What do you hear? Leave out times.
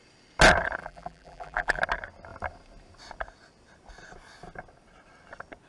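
Rubber-band speargun firing underwater.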